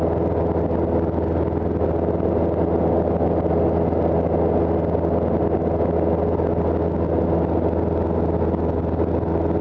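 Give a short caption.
Cessna 172's piston engine and propeller running steadily in flight, a constant low drone heard from inside the cabin.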